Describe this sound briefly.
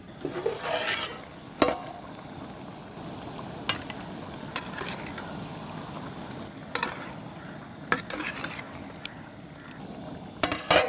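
A perforated metal ladle stirring and scraping chicken in thick masala in a large metal pot, with sharp clinks of metal on metal now and then. The curry sizzles steadily as it cooks down between strokes.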